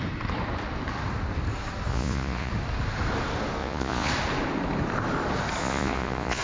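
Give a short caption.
Hockey skate blades carving and scraping on the ice.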